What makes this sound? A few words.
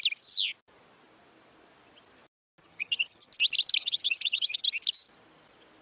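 goldfinch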